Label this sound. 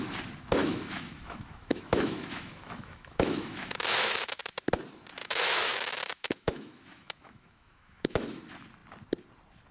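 fireworks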